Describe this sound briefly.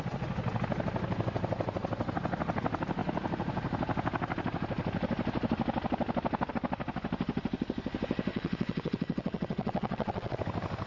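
Two Eurocopter Tiger attack helicopters flying past, their rotors making a rapid, even beat.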